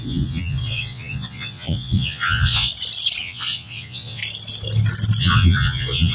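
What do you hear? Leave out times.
Water trickling and dripping from a garden hose spray nozzle that a capuchin monkey is mouthing and covering with his hand, with small irregular splashes.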